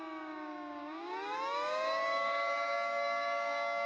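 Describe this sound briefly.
Federal Signal 2T22A dual-tone outdoor warning siren sounding the attack signal, a slow wail.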